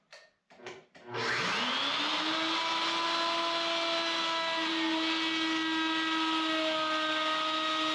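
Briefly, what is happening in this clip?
A few short knocks.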